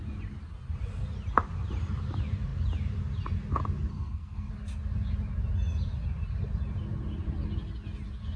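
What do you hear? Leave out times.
Small birds chirping in short falling calls over a steady low background rumble, with a few brief sharp high notes.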